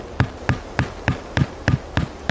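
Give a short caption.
A small wooden stake being hammered into the ground with the back of a hatchet.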